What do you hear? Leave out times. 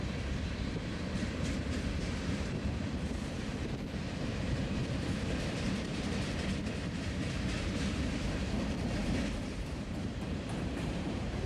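Freight train of tank cars and hoppers rolling steadily past, its steel wheels clicking over the rail joints above a continuous rumble.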